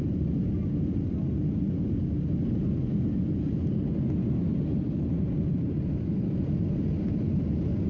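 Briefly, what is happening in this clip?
Steady, loud low rumble inside the cabin of a Southwest Airlines Boeing 737 climbing after takeoff. This is the jet engines and the rush of air past the fuselage, heard from a window seat near the wing.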